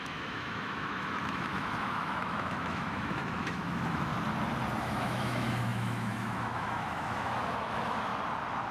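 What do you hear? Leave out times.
Jet engines of an Air Canada Boeing 777 running as it moves on the runway.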